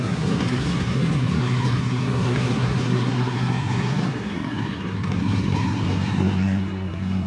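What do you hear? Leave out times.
Farmall H tractor's four-cylinder gasoline engine running steadily while mowing.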